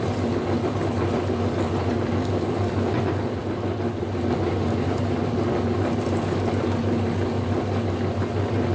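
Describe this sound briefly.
Electric meat grinder running steadily with a constant motor hum while kale leaves are pushed through and minced, with scattered small clicks and crunches from the leaves and stems in the auger.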